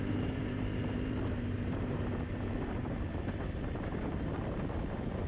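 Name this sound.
UTV engine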